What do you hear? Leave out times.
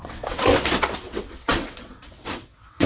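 Irregular knocks and bumps.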